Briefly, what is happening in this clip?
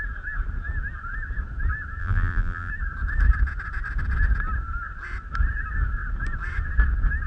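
Snow geese calling, a dense chorus that runs on without a break.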